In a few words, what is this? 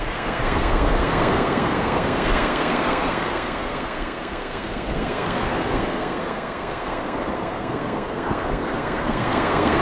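waves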